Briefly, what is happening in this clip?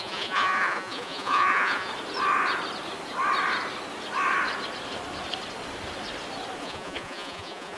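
Wild birds calling.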